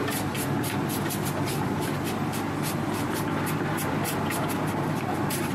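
Wide flat hake brush swept back and forth across wet watercolour paper, a scratchy brushing in quick repeated strokes.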